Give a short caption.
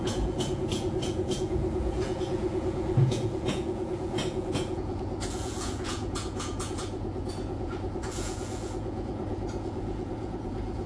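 A workshop machine running steadily: a loud hum with a fast chugging pulse, overlaid by many sharp clicks and taps that come in quick runs.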